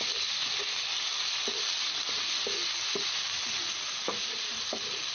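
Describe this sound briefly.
Squid rings and white fish sizzling in melted butter and garlic in a frying pan, steady and hissing, while a wooden spatula stirs them and knocks and scrapes against the pan now and then.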